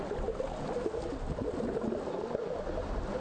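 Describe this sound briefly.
River water splashing and trickling steadily as elephants bathe and are scrubbed in it.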